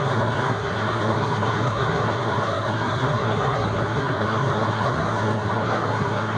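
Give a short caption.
International Harvester tractor engine running steadily under way, heard from the driver's seat just behind its vertical exhaust stack.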